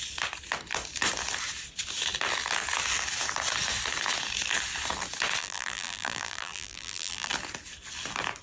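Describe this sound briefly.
Chalky blocks being crushed and crumbled, a run of dry crunches, crackles and sharp snaps.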